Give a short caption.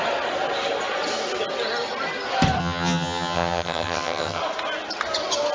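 Echoing arena sound of a live college basketball game: a steady hubbub of crowd voices in the hall, with the ball bouncing on the hardwood court.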